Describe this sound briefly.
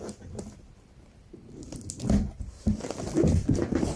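Scissors snipping and cutting through the packing tape on a cardboard box, a run of small sharp clicks and tearing.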